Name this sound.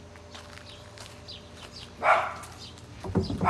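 bark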